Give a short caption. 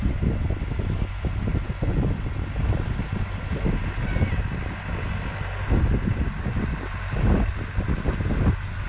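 Massey Ferguson 390 tractor pulling disc harrows, its diesel engine running steadily.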